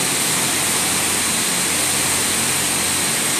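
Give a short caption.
Steady hum and whir of a dual-cable detachable gondola's station machinery: the tyre conveyors and haul rope drive carrying cabins slowly around the terminal turnaround. Under it runs a low drone that wavers slightly.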